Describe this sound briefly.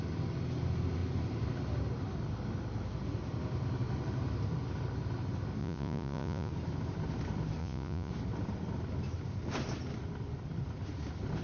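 Cabin sound of a 2010 NABI 416.15 transit bus with its Cummins ISL9 diesel engine running.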